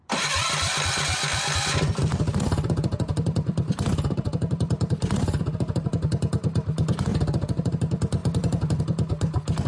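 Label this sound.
small engine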